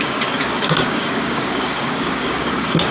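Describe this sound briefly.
Sewing machine stitching fabric, running in a couple of longer spells, with several sharp clicks in between.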